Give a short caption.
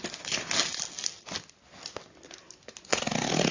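A taped cardboard box being torn open by hand: packing tape and cardboard flaps rip and crinkle in a run of sharp crackles.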